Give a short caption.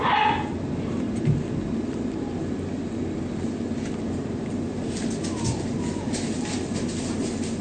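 Scattered light clicks and taps of a poodle puppy moving about a hard kitchen floor with a bird wing, over a steady low hum.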